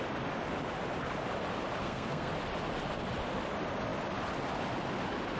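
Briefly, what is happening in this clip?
Mountain stream rushing over rocks in rough, fast rapids: a steady, even rush of water.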